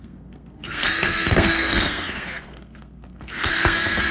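Ryobi cordless drill running in two bursts, a small bit boring drainage holes through a stack of red plastic party cups. The motor whine drops in pitch as the first burst winds down, and the second starts about three and a half seconds in.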